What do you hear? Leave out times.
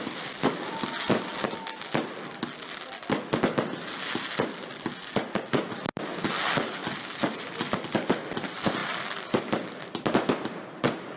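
Aerial fireworks display going off in a dense, unbroken run of bangs and crackles as shells burst overhead.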